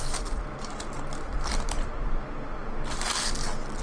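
A foil trading-card pack wrapper crinkling in short bursts as it is torn open by hand and the cards are pulled out.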